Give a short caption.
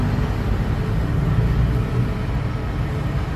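Steady rumble of a vehicle moving along a road, with road noise.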